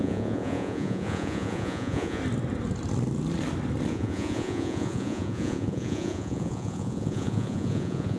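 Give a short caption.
Several chopper-style motorcycle engines idling and being revved, their pitch rising and falling repeatedly and overlapping.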